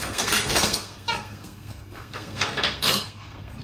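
A man chewing a whole klepon (a glutinous rice ball) in one mouthful: a few short, noisy mouth sounds.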